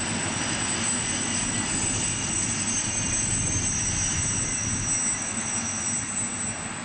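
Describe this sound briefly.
MÁV/GYSEV class V43 'Szili' electric locomotive bringing a passenger train into a station.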